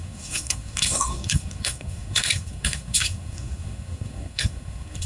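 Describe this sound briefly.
Irregular small clicks and scrapes from a screwdriver working the terminal screws of a magnetic contactor while copper wire ends are fitted into the terminals, bunched in two spells.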